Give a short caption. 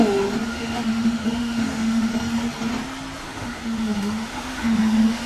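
A small motor running with a steady high hum that sags briefly a few times.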